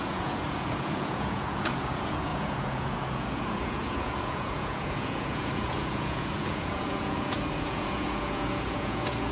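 Steady road traffic noise, an even rumble and hiss with no single vehicle standing out.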